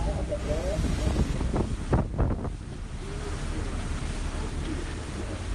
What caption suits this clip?
Soundscapes > Other
Boat Ride, Chao Phraya River, Bangkok, Thailand (Feb 22, 2019)
Soundscape from inside a taxi boat on the Chao Phraya River. Includes water movement, boat motor hum, and distant city noise.